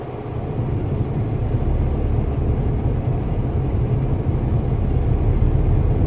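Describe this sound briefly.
Car driving on city streets.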